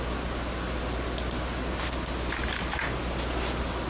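A handful of faint clicks and taps from a computer keyboard and mouse, scattered over about two seconds, the loudest about three seconds in, over near-silent room tone.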